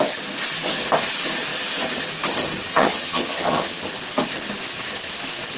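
Mint paste, onions and peanuts sizzling in oil in a wide metal pan while a spatula stirs and scrapes the pan, clacking against it several times. The mint is being fried until its raw smell goes.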